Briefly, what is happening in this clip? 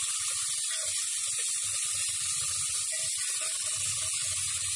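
Chopped vegetables sizzling in oil in an aluminium pot, with a metal spoon stirring and scraping against the pot's sides and bottom in irregular strokes.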